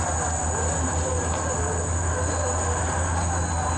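T1H2 remote-controlled helicopter tug's drive running as it eases a helicopter onto its cradles: a steady low hum with a rapid even pulse, and a faint steady high-pitched tone above it.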